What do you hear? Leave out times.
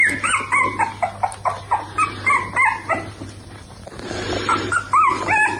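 Newborn Boston Terrier puppies squeaking and whimpering in short, high, rising-and-falling cries.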